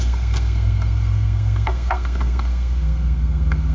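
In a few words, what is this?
hand tools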